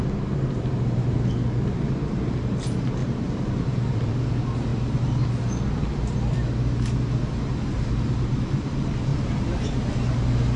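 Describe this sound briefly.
Steady low hum of a grocery store's refrigerated display cases running, with faint background voices and a few light clicks.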